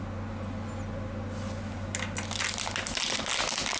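A faint steady hum for about two seconds, then plastic packaging crinkling as it is handled, a dense run of small crackles that grows louder toward the end.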